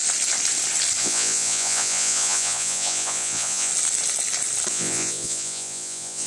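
Freshly added chopped onions sizzling in hot oil in a kadhai, with scattered scrapes and clinks of a steel spatula stirring them. The sizzle is steady and eases a little past halfway.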